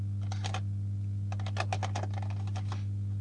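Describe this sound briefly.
A steady low electrical hum.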